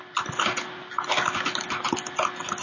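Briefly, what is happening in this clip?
Typing on a computer keyboard: a run of irregular key clicks as a sentence is typed out, with short pauses between bursts.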